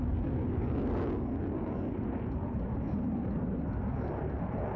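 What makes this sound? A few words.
jet aircraft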